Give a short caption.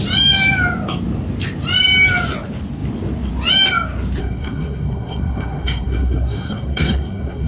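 A domestic cat meowing repeatedly: about five short, arched meows spread through, with a few faint clicks in between.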